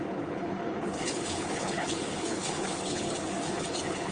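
Water from a fire hose spraying and splashing onto wet pavement and debris, a steady rushing sound. Beneath it the parked fire engine's engine runs steadily, driving the pump.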